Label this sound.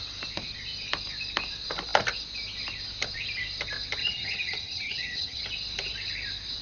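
insects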